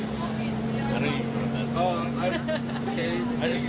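City bus engine running with a steady low hum at two pitches, heard from inside the passenger cabin, with people's voices chattering over it.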